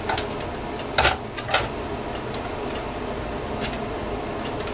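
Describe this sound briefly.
Scattered light clicks and knocks of multimeter probes and hands against the open metal chassis and circuit boards of a welding inverter during a probe for a short circuit.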